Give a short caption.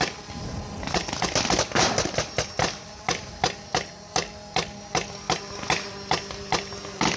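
Paintball markers firing.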